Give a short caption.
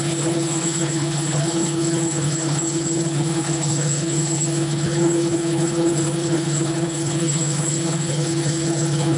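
Heavy show machinery running: a loud, steady droning engine note with several steady pitches stacked together.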